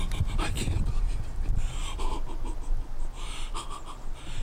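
A person breathing hard and fast close to the microphone, several loud breaths, over a steady low rumble on the mic.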